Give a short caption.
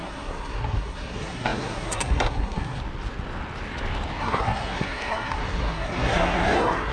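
Wind rumbling and rushing over the microphone of a moving bicycle.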